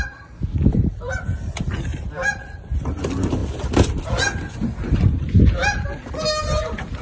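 Goose honking in a series of short calls about once a second, the defensive honking of a goose guarding its nest.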